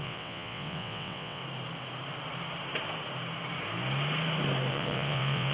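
Engine of a red off-road 4x4 running on a rocky trail; about four seconds in it picks up throttle with a quick rise in pitch and then runs louder and steadier. A single sharp click comes about three seconds in.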